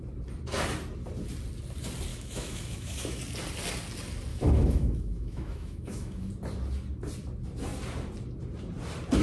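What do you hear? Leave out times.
Thuds and knocks of boxes and objects being moved and set down in a room.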